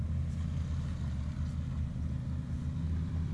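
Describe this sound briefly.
Off-road 4x4 SUV engines running as the vehicles drive up a dirt track and pass close by, the engine pitch rising and falling with the throttle.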